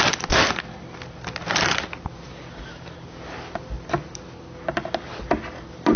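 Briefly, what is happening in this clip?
Yellow rubber chicken toy squeezed, letting out short squawks.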